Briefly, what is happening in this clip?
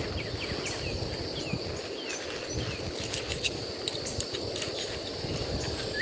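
Outdoor ambience in three edited segments: a steady high whine with faint chirps.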